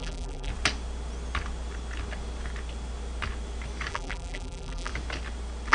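Computer keyboard keystrokes, slow and irregular, as a terminal command is typed out, with a louder keystroke about five and a half seconds in. A steady low hum runs underneath.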